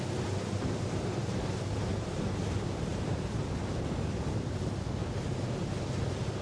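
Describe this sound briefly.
Yamaha 250 SHO V6 four-stroke outboard driving a bay boat at cruising speed, about 25 mph, with the hull running through light chop and wind on the microphone.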